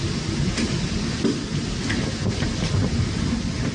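Hurricane wind gusting against the microphone, a steady rushing noise with a heavy low rumble. Several sharp knocks cut through it, the loudest a little under one and a half seconds in.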